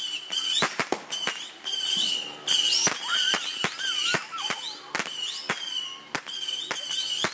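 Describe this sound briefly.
Fireworks going off: a rapid, irregular string of sharp bangs and pops throughout.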